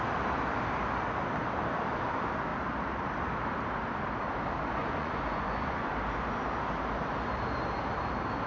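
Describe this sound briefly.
Steady city traffic noise, an even wash of sound with no single vehicle standing out.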